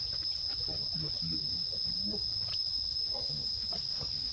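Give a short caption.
Steady high-pitched drone of insects, one unbroken tone, over a low rumble.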